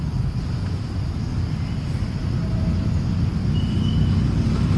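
Outdoor background: a steady low rumble with a faint high insect buzz, and an engine hum that grows louder over the last second or two. A short high whistle about four seconds in.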